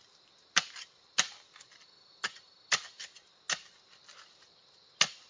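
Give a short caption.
Repeated sharp chopping strikes on bamboo.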